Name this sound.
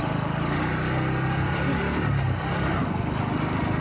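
motorcycle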